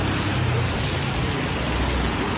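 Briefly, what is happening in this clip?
Traffic on a rain-soaked street: a steady hiss of rain and wet tyres.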